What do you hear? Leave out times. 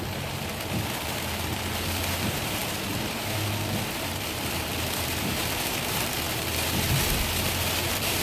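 Heavy rain pelting a car's windshield and roof, heard from inside the moving car, over a low steady drone from the car on the wet road.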